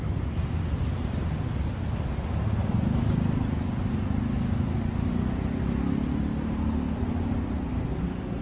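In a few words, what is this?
traffic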